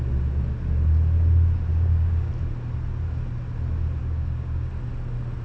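A low, steady rumble that swells and eases, loudest about one to two seconds in.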